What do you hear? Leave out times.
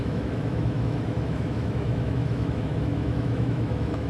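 Steady low mechanical hum, even throughout.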